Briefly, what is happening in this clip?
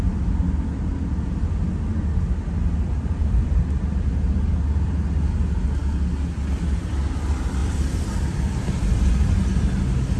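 Steady low rumble of a car driving through city traffic, engine and tyre noise.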